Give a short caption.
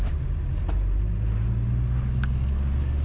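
1991 VW Caddy Mk1's 1.6 turbodiesel engine idling steadily.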